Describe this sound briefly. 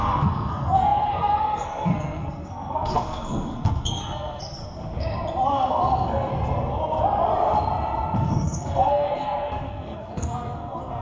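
Basketballs bouncing on a hardwood gym floor during a game, repeated thumps echoing in a large gym hall, with players' voices calling out.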